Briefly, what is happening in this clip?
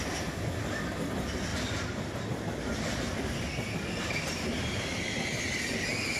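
Diesel-hauled intermodal freight train passing close by.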